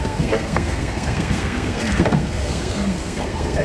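Outdoor background at a busy skating rink: a steady low rumble with faint, brief snatches of people's voices nearby.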